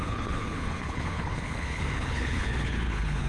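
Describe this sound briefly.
Motorcycle engine heard from a camera mounted on the moving bike, with heavy wind rush on the microphone.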